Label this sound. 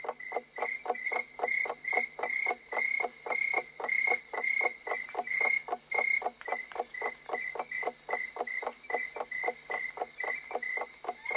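cricket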